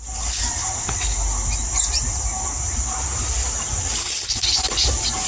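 Outdoor insect buzz, a steady high drone, with a few short bird chirps and scattered clicks over it and a low rumble underneath.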